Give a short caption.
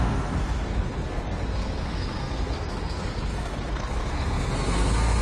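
Heavy diesel engines of dump trucks and a small bulldozer running steadily.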